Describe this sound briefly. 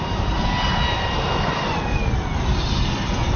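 M1A2 Abrams tank driving, its gas turbine engine whining over a low rumble of engine and tracks.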